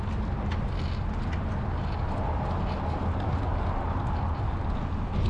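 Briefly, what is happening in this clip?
Bicycle riding on asphalt: steady low wind rumble on the microphone with tyre noise.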